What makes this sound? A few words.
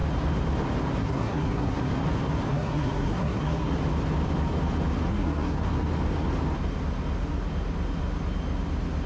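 ship engine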